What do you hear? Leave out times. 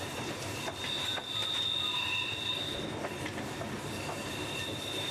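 Ferkeltaxe diesel railbus running along a single-track branch line, its engine and running gear making a steady drone. High-pitched wheel squeal comes and goes as it takes the curve.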